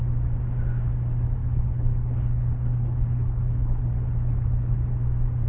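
Steady low hum and rumble of a room's background noise, unchanging throughout.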